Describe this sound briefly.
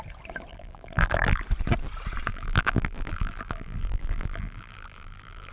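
Lake water sloshing and gurgling around a camera held at the surface as it dips under and comes back up, with irregular splashes throughout.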